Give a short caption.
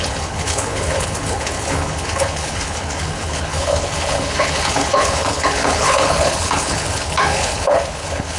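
Chopped vegetables frying in hot oil in a pan.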